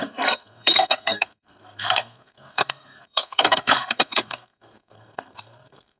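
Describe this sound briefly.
A spoon stirring in an aluminium pressure-cooker pot, clinking and scraping against the metal sides in several short bursts of quick clicks with a faint ring.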